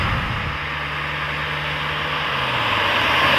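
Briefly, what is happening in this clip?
A Mercedes-Benz 200T W123 estate with a 2.0-litre four-cylinder inline engine driving by at speed.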